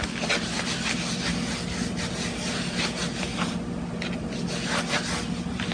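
Coated canvas of a vintage Louis Vuitton toiletry case being scrubbed clean by hand: a series of irregular rubbing strokes that stop a little after five and a half seconds in.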